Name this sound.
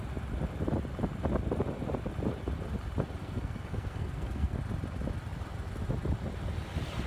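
motor scooter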